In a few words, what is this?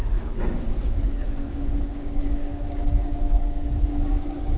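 machinery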